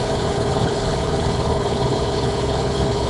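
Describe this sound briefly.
An engine idling steadily.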